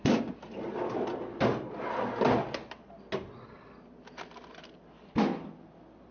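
Sharp knocks and rattles of metal tools and parts being picked up and set down on a workbench, about five distinct hits.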